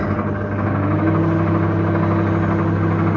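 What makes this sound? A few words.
microwave oven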